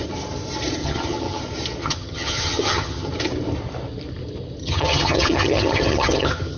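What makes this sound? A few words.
pouring liquid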